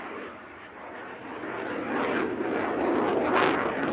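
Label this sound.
jet aircraft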